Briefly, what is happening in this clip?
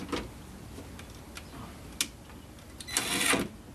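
Small clicks and knocks of parts being handled inside an open car door.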